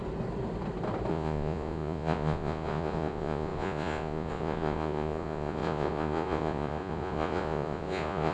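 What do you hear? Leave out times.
Chicago 'L' rapid transit train running at speed, a steady rumble with wheels clicking over rail joints.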